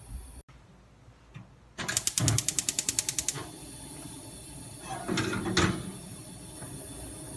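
Gas stove's spark igniter clicking rapidly, about ten clicks a second for a second and a half, until the burner catches; then a steady hiss of the lit gas flame, with a brief handling noise about two seconds later.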